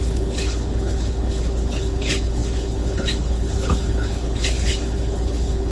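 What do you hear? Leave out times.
Silicone spatula stirring diced boiled potatoes and spices in a glass bowl: soft, scattered scrapes and light taps against the glass, over a steady low hum.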